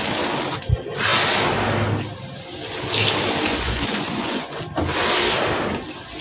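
Loose crumbled concrete grit and dust swept by hand across a concrete floor: a gritty scraping hiss that swells and fades with each of several sweeps.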